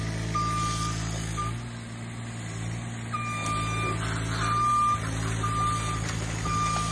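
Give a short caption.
LiuGong 9027Z mini excavator running steadily as it tracks and slews.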